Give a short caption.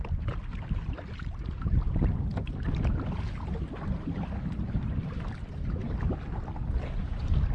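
Sea kayak being paddled: irregular paddle splashes and water lapping at the hull.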